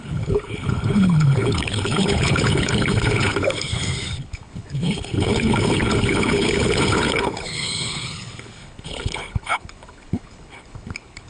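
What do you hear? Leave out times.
A diver's breathing heard underwater through the mask's microphone.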